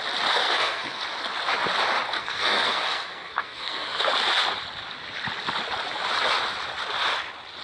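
Sea water rushing and splashing along a sailing yacht's hull under way, swelling and fading about every two seconds, with a short click about three and a half seconds in.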